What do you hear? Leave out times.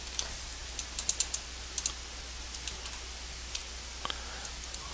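Computer keyboard typing: scattered clusters of keystroke clicks at an uneven pace, over a steady low hum.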